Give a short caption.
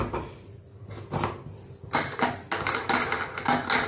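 Pressure cooker lid being fitted and closed: a series of metal knocks and clatters.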